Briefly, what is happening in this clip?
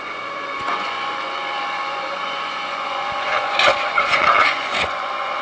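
Potato harvester running, with its conveyor and drive giving a steady whine.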